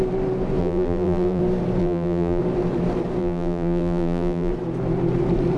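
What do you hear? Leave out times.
Ski-Doo Renegade Enduro snowmobile's turbocharged three-cylinder 900 ACE engine running steadily along the trail.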